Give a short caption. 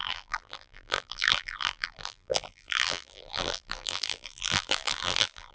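Close-miked biting and chewing of frozen pink ice discs: dense, irregular crunching and crackling of breaking ice.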